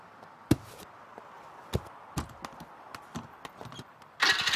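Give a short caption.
A few sharp clicks.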